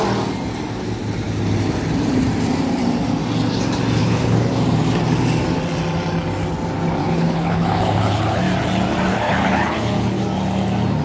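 Race car engines running in a Crazy Trains race, where cars are chained together in threes. A loud, steady engine drone whose pitch shifts a little as the cars lap.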